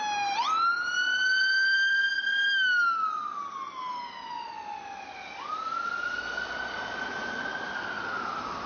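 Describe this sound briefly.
Emergency vehicle siren on a wail: each cycle rises quickly, holds.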